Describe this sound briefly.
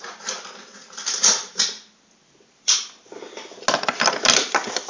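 A sticker packet being opened and its stickers handled: irregular crinkling, rustling and clicking.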